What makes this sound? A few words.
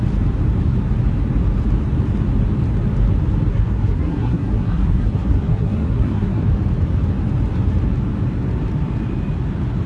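airplane cabin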